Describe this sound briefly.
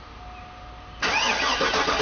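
Starter motor cranking a rebuilt GM LS V8.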